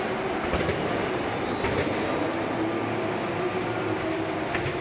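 A vehicle running steadily, a constant rumbling noise with a wavering motor whine and a few faint clicks.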